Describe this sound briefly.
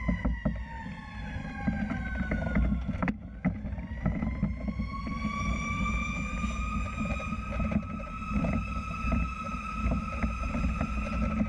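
Fire truck siren wailing.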